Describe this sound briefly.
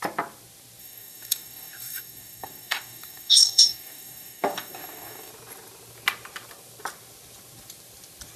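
Small steel parts of a can seamer roll assembly (tapered roller bearing, washers, spacers) clinking together and being set down on a wooden table as it is taken apart by hand.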